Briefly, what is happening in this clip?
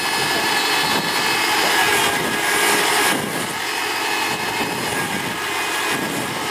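A TAFE tractor's diesel engine running steadily while it drives a tractor-mounted backhoe digging soil and loading it into a trailer.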